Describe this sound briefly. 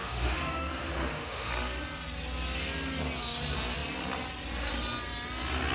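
Radio-controlled helicopter flying aerobatics, its rotor and motor whine rising and falling in pitch again and again.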